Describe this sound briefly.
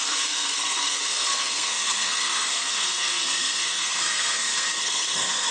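Electric wall chaser grinding a groove into a masonry wall, running steadily under load, with a dust-extraction vacuum drawing through its hose.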